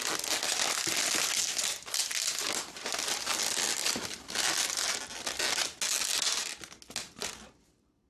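Latex modelling balloon rubbing and stretching under the fingers as it is twisted and pinch-twisted into ears, in uneven bursts. It cuts off suddenly about seven and a half seconds in.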